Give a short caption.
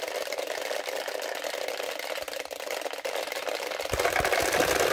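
Many wooden Easter rattles (klibberen) worked together in a continuous, dense clatter, sounding the noon call in place of the church bells, which are silent on Holy Saturday.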